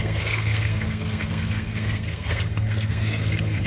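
A handheld trigger sprayer spritzing liquid copper fungicide onto a palm trunk: a few faint, short squirts. A steady low hum runs underneath.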